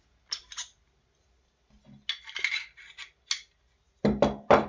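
Small airsoft rifle parts handled on a workbench: a few light clicks and clinks, a short scrape, and two louder knocks near the end.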